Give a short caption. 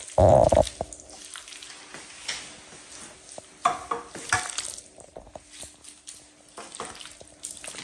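Gloved hands squishing and scooping sliced plums in a stainless steel mixing bowl and moving handfuls into a glass bowl: wet squelching and scattered soft knocks.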